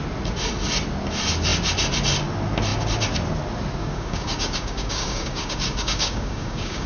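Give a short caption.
Chalk pastel stick rubbing and scratching across paper in runs of short strokes.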